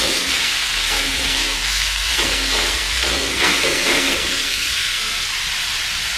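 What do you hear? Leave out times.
Ground beef sizzling in a cast iron skillet with onion and celery, while a wooden spatula scrapes and knocks in the pan breaking up the meat.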